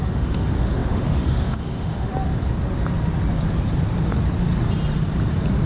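Steady low rumble of traffic and wind noise picked up while riding a bicycle slowly, with a few faint light clicks.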